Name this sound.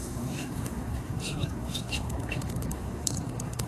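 sizzling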